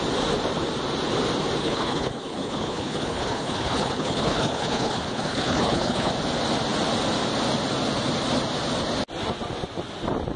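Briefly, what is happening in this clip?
Water rushing through an opened dam spillway gate.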